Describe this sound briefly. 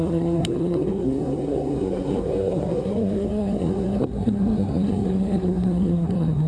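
Renault Megane RS250's turbocharged 2.0-litre four-cylinder engine heard from inside the cabin while driven hard on track.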